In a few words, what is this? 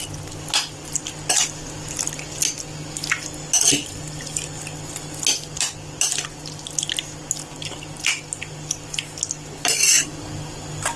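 spoon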